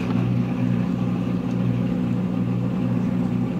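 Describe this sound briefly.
Steady low hum of aquarium equipment running.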